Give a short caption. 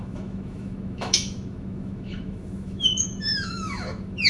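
African grey parrot making scattered squeaks and clicks.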